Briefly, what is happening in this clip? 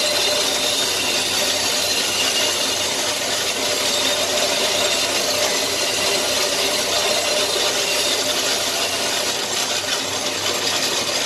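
A power tool running steadily with a continuous grinding hiss and a faint steady whine.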